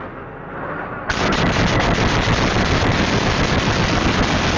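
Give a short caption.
Excavator demolishing a two-story concrete building: a rumbling mix of crashes.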